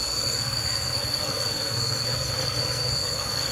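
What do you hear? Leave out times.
Honeybees buzzing around an opened box hive as the lid is lifted with comb hanging from it, over a steady high-pitched insect drone.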